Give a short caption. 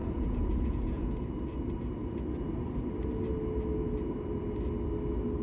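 Jet airliner cabin noise while the plane moves on the ground.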